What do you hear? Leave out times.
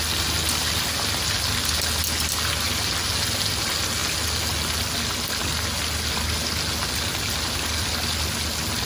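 Breaded chicken pieces deep-frying in hot oil in a pan: a steady, even sizzle.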